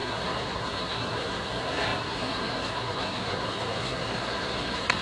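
Heavy machinery engine running steadily, an even drone with a faint steady hum, typical of a crane working at a module lift.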